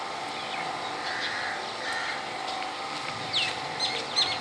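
Steady background noise of an outdoor gathering, with a few quick high chirps from birds near the end.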